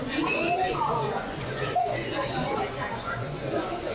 Soundscapes > Indoors
Party Sounds
Sounds of a quite room at a party.
background, Party, speaking